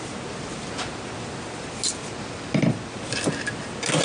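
Scattered sharp metal clicks and clacks as an AR-15 pistol and small tools are handled on a workbench, with a louder cluster of clacks near the end.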